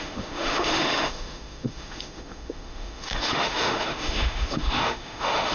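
Soft rustling and scraping from an angler's hands working a baitcasting rod and reel while retrieving a lure, with scattered light knocks and one sharp click about three seconds in.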